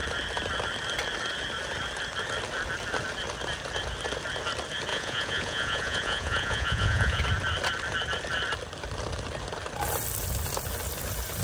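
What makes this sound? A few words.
frying pan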